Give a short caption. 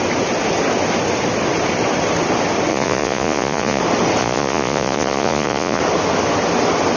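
Fast shallow stream rushing and splashing over rocks in a small whitewater cascade: a steady, even rush of water.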